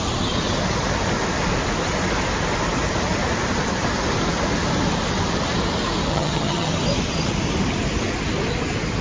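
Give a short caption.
Steady rush of flowing water, an even noise that holds the same level throughout.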